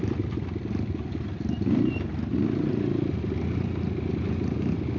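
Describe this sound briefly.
Honda Wave 125, a small single-cylinder four-stroke underbone motorcycle set up for trail riding, running steadily under way along a dirt trail, with short high squeaks now and then.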